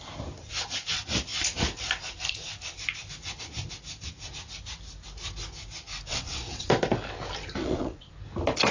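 A hand-held bristle scrub brush scrubbing a wet foot in brisk, even strokes, about five a second. Then water splashing and sloshing in the footbath basin as the foot is rinsed, loudest near the end.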